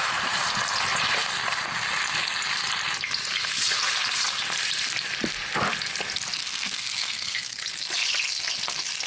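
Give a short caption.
Beer-battered frog legs dropped into hot canola oil in a cast-iron skillet.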